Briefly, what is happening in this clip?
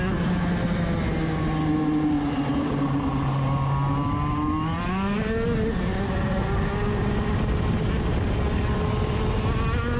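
KZ shifter kart's 125cc two-stroke engine heard onboard during a lap, revving up and down through its six-speed gearbox. The pitch climbs on the straights, drops quickly at the shifts and off the throttle, and settles low through a slow corner before rising again.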